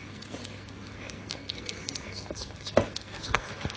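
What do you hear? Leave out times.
Baby grey squirrel nibbling cake: faint, irregular small clicks of its teeth over low room tone.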